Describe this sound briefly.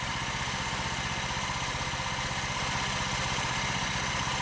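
The petrol engine of a Frontier OS27 portable bandsaw mill running steadily, driving the band blade as the saw head finishes a cut through a Douglas fir log.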